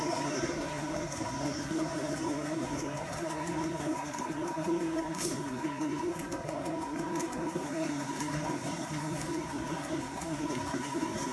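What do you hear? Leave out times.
Inside the cab of a Ge 6/6 II electric locomotive hauling a freight train on narrow-gauge track: a steady whine from the running gear over the rumble of the wheels on the rails.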